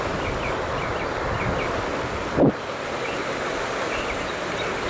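Steady wind rushing over the camera microphone on open water, with a few faint high chirps and a brief thump about two and a half seconds in.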